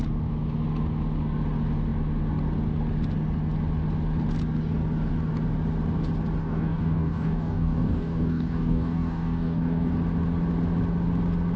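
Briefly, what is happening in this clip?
Chevrolet Captiva at highway speed, heard from inside the cabin: a steady low engine and drivetrain drone under tyre and road noise. The drone's pitch creeps up slowly.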